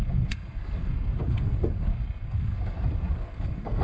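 Wind buffeting the microphone out on open water: a steady, uneven low rumble, with a few faint clicks scattered through it.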